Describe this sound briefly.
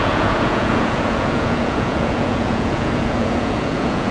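Boeing 757-200F freighter's twin jet engines running through a landing approach, touchdown and roll-out.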